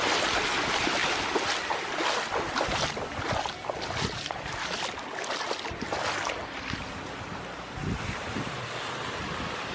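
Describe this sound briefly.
Shallow surf washing in and out around the feet, with wind buffeting the microphone.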